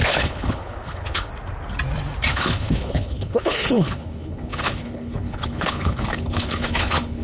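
Scattered knocks and scrapes of hand tools digging in earth, with a short falling whine about three and a half seconds in and a steady low hum through the second half.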